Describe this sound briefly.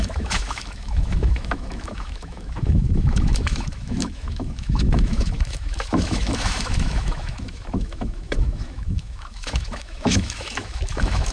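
Wind rumbling on the microphone and water sloshing against a small fishing boat's hull, broken by a series of sharp knocks and splashes as a gaffed yellowfin tuna is held against the side of the boat.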